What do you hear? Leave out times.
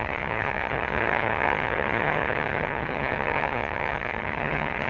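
A passenger train's LHB coaches rushing past a moving train on the next track, a loud steady rush of wind and rails with the clatter of wheels over rail joints mixed in. The sound is heard through the open door of the moving train.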